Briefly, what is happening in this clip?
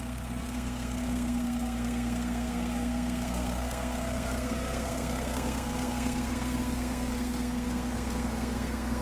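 Ford 8N tractor's four-cylinder flathead engine running steadily while it drives a PTO-driven brush hog rotary mower through dry grass.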